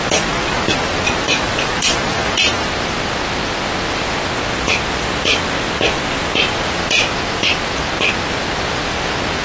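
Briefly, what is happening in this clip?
Light knapping taps of a tool on a piece of Rainy Buttes stone.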